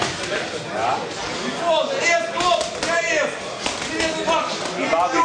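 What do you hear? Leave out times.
Men shouting encouragement in Dutch in a large hall, with several sharp smacks of boxing gloves landing.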